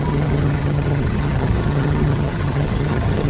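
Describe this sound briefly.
Motorboat engine running steadily under way, a constant low drone with no change in speed.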